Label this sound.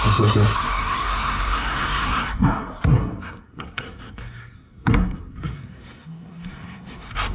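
cordless drill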